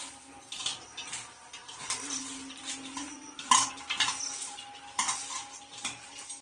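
A hand mixing shredded cabbage with spices and gram flour in a stainless steel bowl: irregular rustling, squishing and scraping, with short metallic clinks against the bowl. The sharpest clink comes about 3.5 seconds in.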